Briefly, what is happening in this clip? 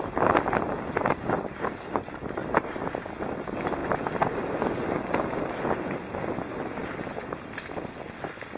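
Wind buffeting the microphone of a camera on a mountain bike riding a dirt trail, mixed with tyre rumble and frequent small rattles from the bumpy ground.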